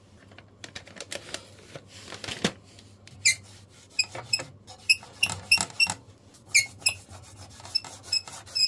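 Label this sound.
glass wiping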